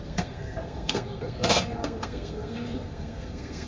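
A few brief clicks and scrapes of a metal ice-cream scoop against the metal ice-cream canisters, over a steady background of outdoor noise and faint voices.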